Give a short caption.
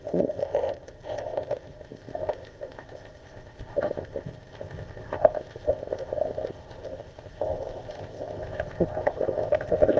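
Muffled underwater sound through an action camera's waterproof housing: water moving and bubbling.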